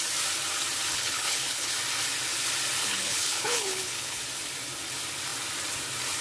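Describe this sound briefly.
Choy sum and garlic sizzling as they are stir-fried in a hot wok, turned over and over with a spatula.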